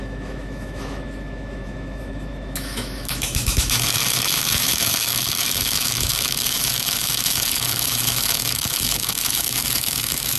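Robot-held MIG welding torch striking an arc about three and a half seconds in and welding steadily with a loud, dense crackle. Before that, a steady hum with a faint whine, then a hiss that starts about a second before the arc.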